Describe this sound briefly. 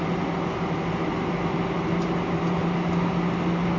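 Cabin noise of an Airbus A319 taxiing with its CFM56 engines at idle: a steady drone with a strong low hum that does not rise, and a few faint clicks.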